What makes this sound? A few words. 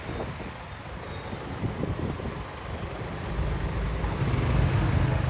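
truck engine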